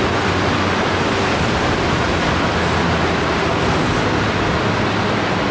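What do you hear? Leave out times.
Steady industrial machinery noise on a car assembly plant floor: an even hiss over a constant low hum.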